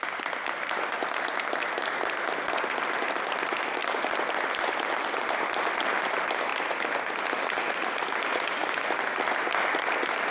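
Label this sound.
audience applause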